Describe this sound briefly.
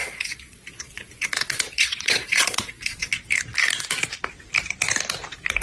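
Loud, crunchy chewing close to the microphone: someone eating with irregular clusters of crunches and smacks.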